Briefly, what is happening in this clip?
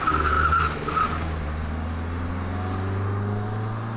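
Car driven hard through a bend.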